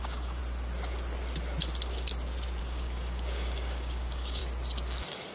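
Cotton swab scrubbing the contacts on a power window switch's circuit board with contact cleaner: faint scratchy rubbing with a few light ticks about one and a half seconds in, over a steady low hum.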